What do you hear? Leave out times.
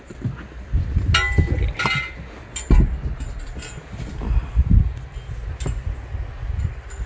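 The metal frame of a folding table clinking and clanking as it is pulled out and its legs are unfolded.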